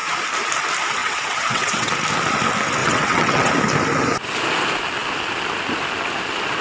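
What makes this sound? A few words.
rain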